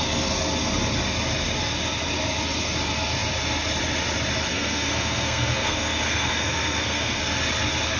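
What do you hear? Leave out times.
A 5-axis CNC milling machine running a light chamfering pass in an Inconel block: a steady spindle whine over a constant hiss and low hum.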